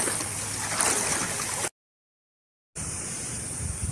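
Floodwater sloshing and swishing as someone wades through it. The sound drops to dead silence for about a second midway.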